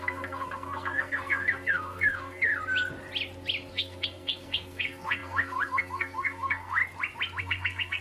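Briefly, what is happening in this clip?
A songbird singing long, rapid trills of repeated notes, with slower separate down-slurred notes in the later phrases. A steady low hum runs underneath.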